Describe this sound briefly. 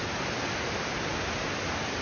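Whitewater rapids of the Niagara River rushing in a steady, unbroken noise.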